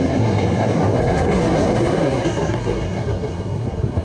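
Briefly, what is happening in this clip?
A diesel-hauled MBTA commuter train approaches and passes.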